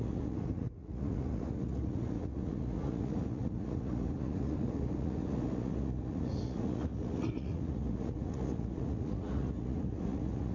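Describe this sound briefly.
Steady cabin noise of an Airbus A320 on approach, heard inside the cabin: engine and airflow noise, heaviest in the low end.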